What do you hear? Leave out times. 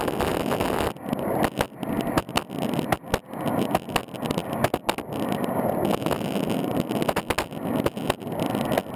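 Longboard wheels rolling fast over concrete pavement.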